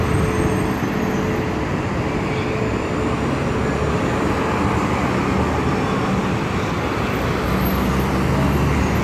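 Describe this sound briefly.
Street traffic dominated by New York City buses, their engines running as they pull through the intersection.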